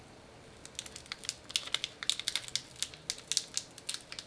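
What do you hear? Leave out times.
Clear protective plastic film crinkling and crackling as it is peeled off a keyboard's bottom case and polished weight, in irregular clusters of sharp crackles.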